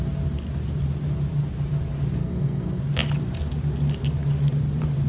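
Asian leopard cat purring steadily and close up. A few short wet mouth clicks come about three seconds in as it licks its lips.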